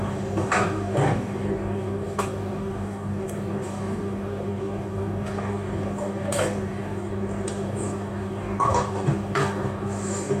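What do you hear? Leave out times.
A steady low hum under scattered light clicks and clattering knocks.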